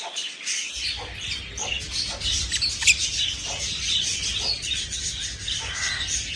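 Small aviary birds, lovebirds among them, chirping: many short high chirps overlapping, with a couple of sharp clicks about two and a half seconds in.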